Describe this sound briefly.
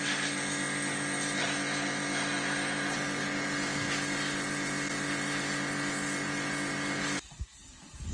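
Quad bike engine running steadily at low revs while towing a car.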